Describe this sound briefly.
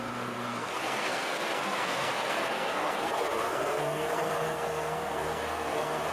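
A boat's 350 cubic-inch V8 MerCruiser sterndrive engine running under way, with the rush of wake water and wind.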